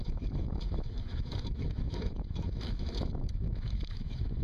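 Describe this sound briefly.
Heavy wind buffeting the microphone, a constant low rumble, with irregular splashes of choppy water against the hull of a Sunfish sailboat under sail.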